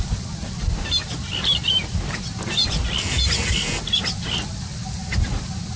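Birds calling in scattered short chirps, with irregular low thumps underneath.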